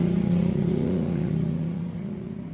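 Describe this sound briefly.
A motor vehicle passing by.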